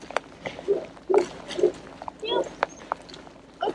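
Footsteps crunching on snow, a string of short ticks, with several short low vocal sounds scattered through.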